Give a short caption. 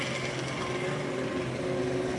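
Engines of old trucks racing on a dirt autocross track, running under load.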